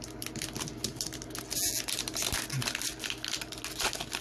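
Foil wrapper of a Pokémon booster pack crinkling and tearing as it is pulled open by hand, with a dense run of crackles and a louder rip about two seconds in.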